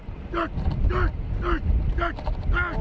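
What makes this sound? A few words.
man grunting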